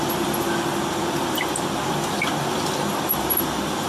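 Wet ground coconut mixture poured from a steel tumbler into tomato curry in a steel pan on a gas stove: a few faint ticks over a steady low hiss.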